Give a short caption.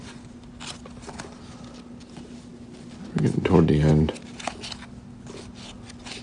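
Baseball cards being flipped through and slid off a hand-held stack one at a time, giving faint scattered clicks and rustles of card stock.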